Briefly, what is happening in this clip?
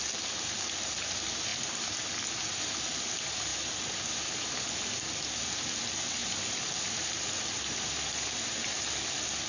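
Frozen french fries deep-frying in hot oil in a frying pan: a steady, dense sizzle with constant fine crackling.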